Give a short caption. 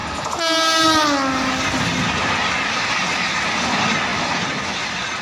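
A passenger train passing at speed close by.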